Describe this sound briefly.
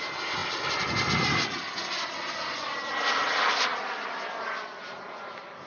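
Gas turbine of a radio-controlled model Tornado jet on a flyby.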